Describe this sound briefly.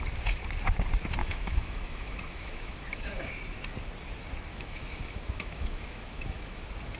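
Water rushing and splashing along a scaffolding-and-timber water slide during a ride down it, heard close to the sliding surface.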